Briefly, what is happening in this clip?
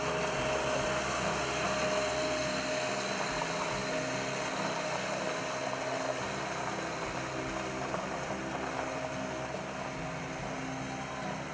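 Bobcat 751 skid steer's diesel engine running steadily as the machine is driven.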